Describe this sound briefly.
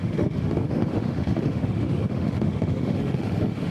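Steady wind rush over the microphone of a Yamaha Tracer 9 GT motorcycle on the move, with the bike's running sound beneath it.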